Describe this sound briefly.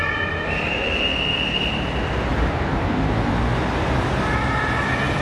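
French police two-tone sirens sounding from a passing escort convoy of police cars and motorcycles, over their engine and traffic noise. The siren tones alternate between two pitches and overlap from more than one vehicle.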